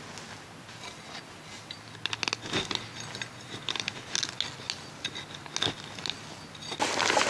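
A hand-held blade working small wood on a needle-covered forest floor: a run of sharp cracks and scrapes, densest in the middle. Near the end a steady hiss of rain sets in abruptly.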